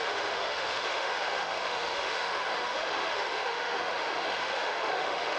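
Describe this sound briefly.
Passenger train coaches passing at speed: a steady rush of wheel-on-rail noise, with faint high ringing tones above it.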